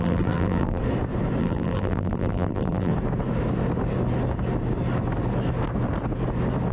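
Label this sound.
vehicle engine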